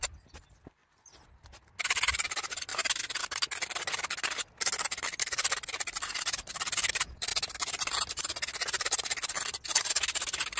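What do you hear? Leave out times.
Scraping and scrubbing on a hard surface.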